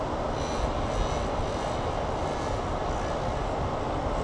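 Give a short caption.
Wood lathe running steadily while a carbide-tipped turning tool shaves a spinning resin and aluminum honeycomb pen blank.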